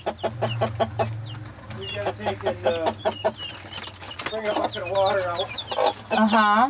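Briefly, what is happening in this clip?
Chickens calling continuously: a hen's clucks mixed with many rapid, high, falling peeps from young chicks.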